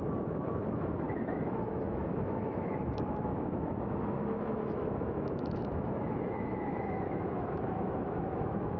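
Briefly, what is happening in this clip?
Go-kart engine running, heard from on board the moving kart, over a steady loud rushing noise; its pitch slowly dips and rises as the kart slows and speeds up through the corners.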